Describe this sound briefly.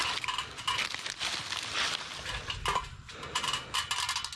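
KEELAT mini cordless electric chainsaw running and cutting through cempedak branches.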